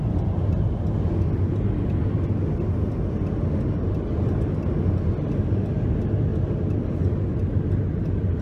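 Helicopter flying low overhead, a steady low rumble heard from inside a car and mixed with car noise, with a brief thump right at the start.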